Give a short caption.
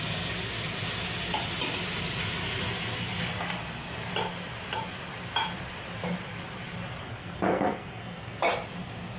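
Food sizzling in a pot on the stove while it is stirred.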